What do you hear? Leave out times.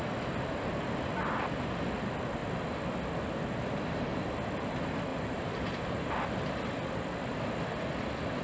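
Distant freight train rolling across a steel railroad trestle: a steady, even rumble of the cars passing, with no horn.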